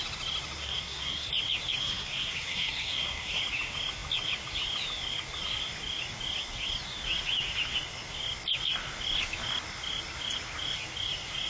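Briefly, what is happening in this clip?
Outdoor ambience: an insect chirping in a steady, even pulse, with scattered short bird chirps.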